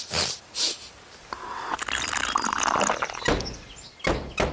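Three short slurping sips of tea from a cup, then a softer noisy stretch, then three sharp knocks of a metal ring door knocker against a wooden door.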